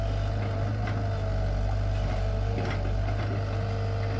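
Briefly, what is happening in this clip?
Komatsu PC75 mini excavator's diesel engine running steadily under working load, with a wavering hydraulic whine as the arm and bucket move. A few sharp cracks come through as brush is broken.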